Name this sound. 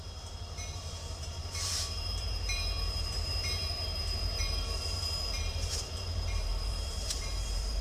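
freight train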